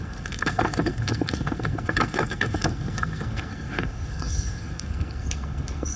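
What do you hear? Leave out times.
Hands patting and pressing a raw, split-open chicken on a plastic tray.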